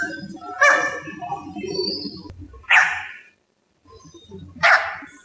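Two-day-old Dalmatian pelican chick giving three short squawks, about two seconds apart.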